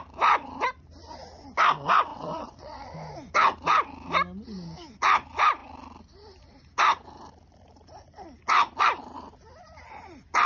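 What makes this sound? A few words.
dog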